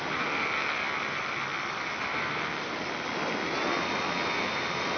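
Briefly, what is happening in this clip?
Electric motor and folding propeller of a Volantex Phoenix 1600 RC motor glider running under power, a steady high whine over wind rushing past the onboard camera.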